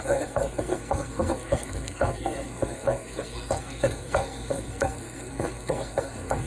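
Wooden slotted spatula stirring and scraping eggs scrambling in a ceramic-coated frying pan, with irregular light taps against the pan, two or three a second, over a faint sizzle.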